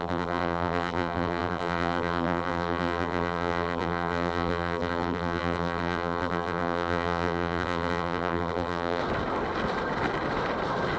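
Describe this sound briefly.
Steady wind rushing over the microphone of a camera on a moving road bicycle, mixed with road noise.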